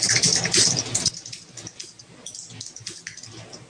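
Typing on a computer keyboard: a quick run of keystrokes in the first second or so, then scattered faint key clicks.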